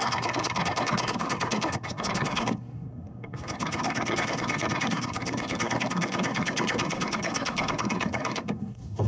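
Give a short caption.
Rapid, even scraping of fatwood (resin-rich pine knot) with the edge of a broken beer-bottle shard, shaving it into fine dust for tinder. The strokes run in quick bursts.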